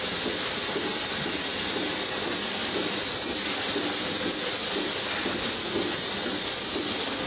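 Lely manure-scraping robot driving slowly over rubber-covered slats, a low running noise with a faint regular pulse of two or three a second, under a constant high hiss.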